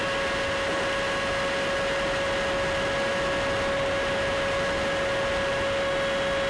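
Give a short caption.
Electric ducted-fan motor of a foam RC F-15 jet, heard through a camera on the airframe, whining at a steady pitch, with a hiss of airflow underneath.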